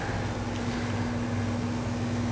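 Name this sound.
electrical hum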